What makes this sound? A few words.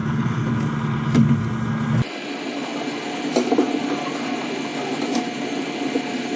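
computer fan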